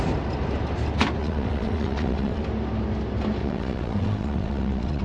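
VW Kombi van driving at highway speed, heard from inside the cab: a steady engine drone with road and wind noise. A single sharp click about half a second in.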